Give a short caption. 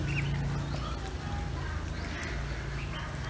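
Ducklings peeping: scattered short, high, falling peeps.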